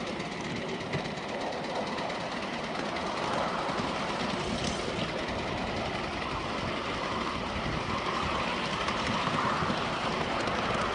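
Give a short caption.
A 5-inch gauge live-steam model of a GWR 15xx pannier tank locomotive pulling away and gathering speed.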